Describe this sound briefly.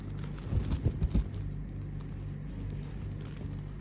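A t-shirt being handled, the fabric rustling softly with faint scattered clicks, over a steady low hum.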